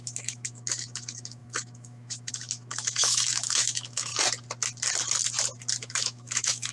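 Trading card pack being torn open by hand, its wrapper crinkling and rustling. Scattered light card clicks and slides come first, then dense crinkling from about two and a half seconds in.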